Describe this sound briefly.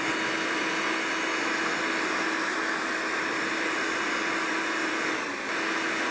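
BaByliss 3Q hair dryer's brushless motor and fan running steadily: a loud rush of air with a high whine, blowing only cold air on every setting. Its heater is not working, which the owner suspects is a failed heating element or faulty switches.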